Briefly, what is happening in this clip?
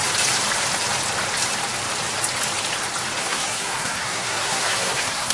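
Heavy rain falling steadily.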